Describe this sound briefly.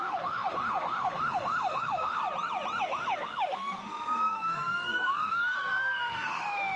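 Police escort sirens.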